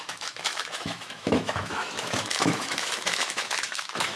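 Crinkling and crackling of a foil blind bag being handled and torn open by hand, with a couple of louder handling knocks.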